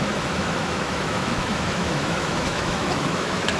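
A steady, even rushing noise, with a brief click near the end.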